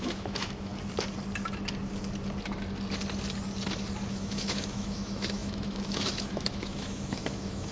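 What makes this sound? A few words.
spray paint can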